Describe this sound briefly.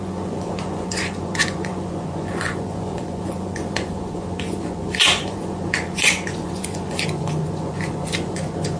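Small metal spoon stirring and scraping melting paint against a nonstick frying pan: faint scrapes and light ticks.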